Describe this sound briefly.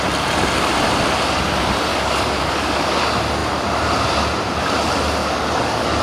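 Steady wash of wind and surf from the waves in the inlet, with wind buffeting the microphone.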